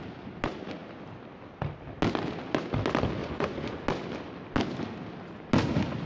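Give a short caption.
Aerial fireworks shells bursting.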